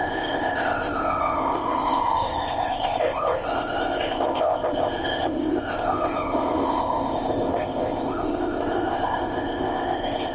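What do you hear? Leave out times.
Police car siren wailing through a pursuit.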